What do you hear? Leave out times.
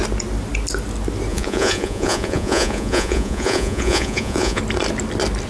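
Close-up mouth sounds of chewing a mouthful of fresh cucumber and tomato salad.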